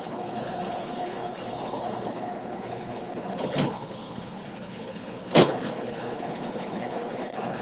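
A 90-quart gear-driven commercial planetary mixer with a 5 hp motor clicks on and runs with a steady hum from its motor and gearbox. Its speed-change lever is shifted between gears, giving a knock about four seconds in and a louder clunk about five and a half seconds in.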